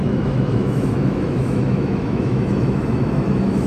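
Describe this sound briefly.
Kawasaki R142A subway train standing at the station platform with its doors open, giving off a steady rumble and hum.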